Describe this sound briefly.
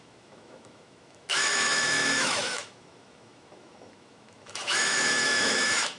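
Cordless impact driver with a small drill bit, drilling pilot holes into PVC trim board.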